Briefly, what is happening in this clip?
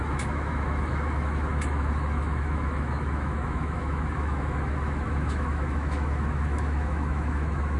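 Steady, loud cabin noise of a jet airliner in flight: the low, even drone of its underwing turbofan engines and rushing airflow, heard from a window seat.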